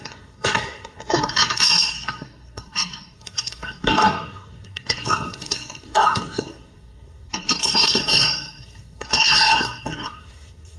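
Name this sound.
impact wrench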